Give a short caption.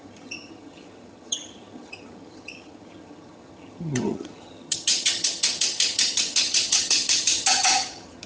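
A hand tool working at the rusty breather fitting on a Land Rover's rear differential housing to free it: a few light metallic clinks.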